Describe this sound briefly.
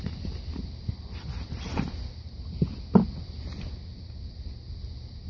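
Hands handling a cardboard box of trading cards on a wooden table: a few soft, scattered knocks and rustles.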